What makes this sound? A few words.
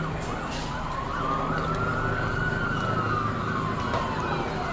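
siren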